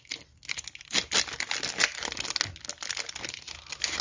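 Foil wrapper of a MetaZoo trading-card booster pack being torn open by hand and crinkled, a run of irregular crackles and rustles as the cards are pulled free.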